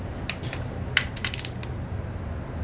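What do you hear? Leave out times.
Click-type torque wrench ratcheting in short bursts as bolts on an outboard V6 powerhead are drawn down on the final pass to 100 inch-pounds, over a steady low hum.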